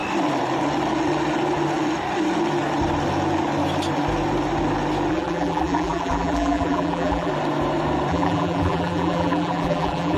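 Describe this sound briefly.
Countertop electric blender running steadily, blending an iced pink fruit drink.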